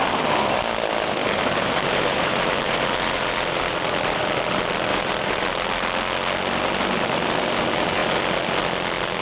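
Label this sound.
scooter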